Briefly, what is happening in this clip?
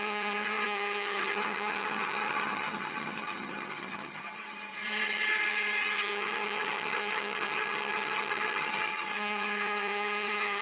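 Homemade CNC lathe machining a wooden sphere: the spindle's cutter bites into the spinning wood with a steady power-tool whine.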